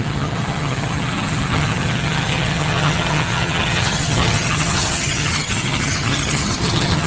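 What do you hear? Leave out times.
A motor vehicle engine running with traffic noise.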